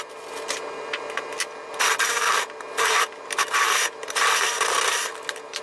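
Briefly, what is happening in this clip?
Food processor with a shredding disc running through a block of cheese, with clicks and knocks from its plastic bowl and feed-tube parts.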